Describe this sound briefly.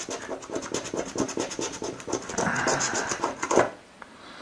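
Scratch-off lottery ticket being scraped with a flat scraper.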